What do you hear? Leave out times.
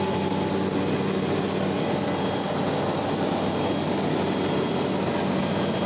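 Aeroprakt ultralight aircraft's engine and propeller droning steadily in flight, heard from inside the cabin over a steady hiss.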